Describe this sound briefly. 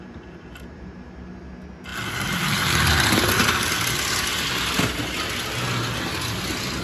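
Band-driven toy model train diesel locomotive running on the track: its small electric motor whirs and the wheels rattle on the rails, in two runs with a quieter gap between.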